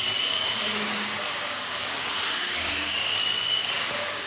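Corded handheld electric power tool running against wood, its motor whining steadily. The whine sags in pitch about two and a half seconds in as the tool is loaded, then climbs back.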